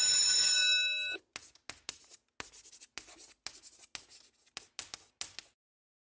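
A bright bell chime rings and fades over about a second and a half. It is followed by an uneven run of short chalk taps and scratches on a blackboard, close to twenty over about four seconds, which stop about a second and a half before the end.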